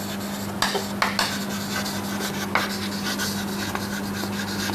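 Chalk writing on a chalkboard: faint scratching with a few sharp taps as the chalk strikes the board, over a faint steady hum.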